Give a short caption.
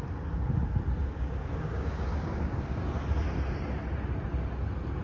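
Steady traffic noise from a nearby freeway.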